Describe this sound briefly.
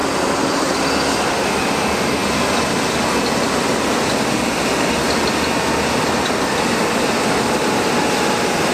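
Liebherr articulated dump trucks driving by, a steady drone of diesel engines and tyre noise.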